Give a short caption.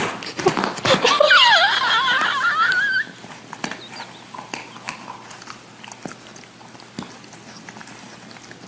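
English bulldog puppy: faint scattered clicks and rustles.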